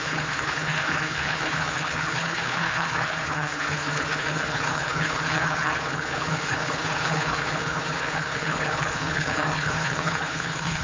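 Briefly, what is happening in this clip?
Hexacopter's six electric motors and propellers whirring steadily, picked up by a camera mounted on the craft itself.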